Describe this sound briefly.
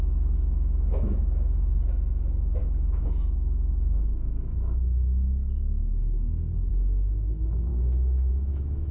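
ADL Enviro400 double-decker bus engine heard from inside the bus as it drives, with a heavy low rumble. The engine note rises and drops back several times as it accelerates and changes gear, with scattered rattles and clicks from the bodywork.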